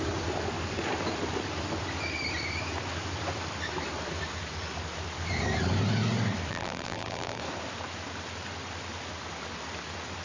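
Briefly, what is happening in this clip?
Hummer H1 driving off-road: a steady rushing noise over a low engine hum.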